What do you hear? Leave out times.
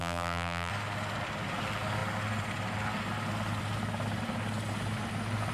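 Airbus Super Puma military helicopter lifting off and hovering low, its twin turbines and main rotor at high power: a steady, loud, deep rotor drone under a broad roar.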